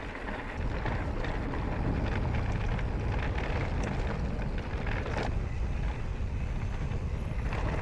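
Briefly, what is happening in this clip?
Mountain bike riding downhill over loose gravel and stones: tyres rumbling and crunching, the bike rattling, with wind rushing over the microphone.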